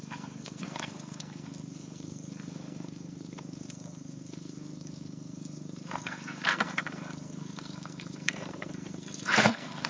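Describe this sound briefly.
Scattered clicks and rustles as crabs tangled in a net are handled over a plastic bucket.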